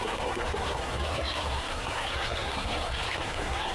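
River water flowing: a steady rush with many small trickles and splashes.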